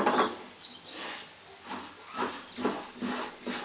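Steel collet chuck being fitted onto a small metal lathe's spindle nose by hand: a loud metal knock at the start, then a run of lighter clicks and clunks about two a second as it is seated and turned.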